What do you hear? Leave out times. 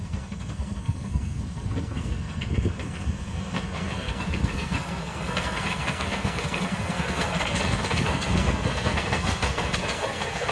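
Steam train of passenger coaches passing, its wheels clattering over the rail joints.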